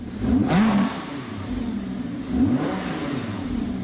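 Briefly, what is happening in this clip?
Lamborghini Huracán's 5.2-litre V10 on its stock exhaust, revved while parked: the idle is broken by about five quick throttle blips, each rising sharply and falling back toward idle.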